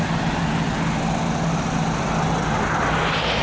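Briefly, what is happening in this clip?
Heavy truck diesel engine idling steadily with a low hum.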